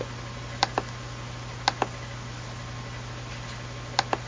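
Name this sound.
mouse click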